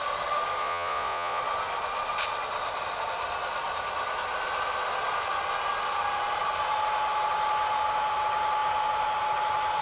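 Sound-equipped HO scale model of a Burlington Northern SD40 running along the track: the SoundTraxx Tsunami decoder's EMD 645 diesel prime mover sound through the model's small speaker, thin and without bass, with steady whining tones over it. There is a sharp click about 2.5 seconds in.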